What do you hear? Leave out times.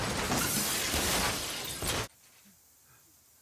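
A taxi cab crashing and rolling over.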